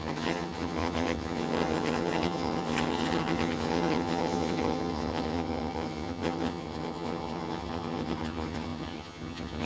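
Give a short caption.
Dog sled running over a packed snow trail: a steady rushing scrape of the runners on snow, with scattered small knocks and rattles from the sled.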